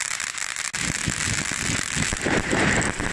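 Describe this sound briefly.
Ground-level fireworks going off.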